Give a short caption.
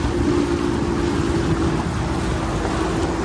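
Sea-Doo jet ski running steadily at cruising speed, heard from the rider's seat: an even engine hum, a little stronger late on, under heavy wind noise on the microphone and the rush of water off the hull.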